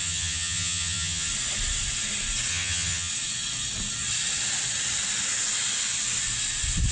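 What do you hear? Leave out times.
Compressed air from a shop compressor hissing steadily through a clip-on chuck into a skid steer tire and escaping past the unseated bead, which fails to seat.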